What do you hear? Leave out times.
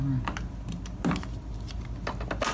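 Handling noise of toys and packaging on a wooden floor: a few sharp clicks and taps.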